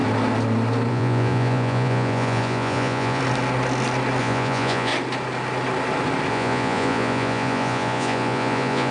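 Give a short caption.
Machinery running with a steady hum and whine.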